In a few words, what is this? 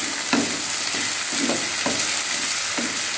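frying pan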